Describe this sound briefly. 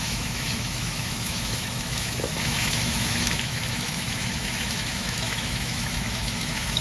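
Vegetables sizzling in a hot wok as they stir-fry: a steady crackling hiss.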